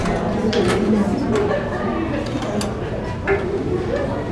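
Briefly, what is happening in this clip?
Low murmur of several voices in a hallway, broken by scattered light clicks and knocks.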